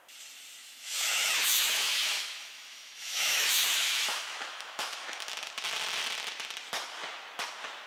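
Two small fireworks rockets launching one after the other, each with a loud rushing hiss lasting about a second, followed by several sharp bangs and crackling as their small ball-shell breaks burst, the loudest bangs about five and seven seconds in.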